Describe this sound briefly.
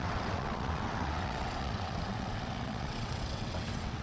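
Road traffic on a beachfront street: a couple of cars swell past and fade over a steady low rumble.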